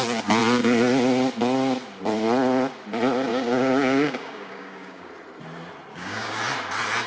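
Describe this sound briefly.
1995 Honda CR250R's 250cc two-stroke engine, breathing through a Pro Circuit R-304 shorty silencer, revving hard in repeated bursts of throttle with short gaps between them as the dirt bike accelerates.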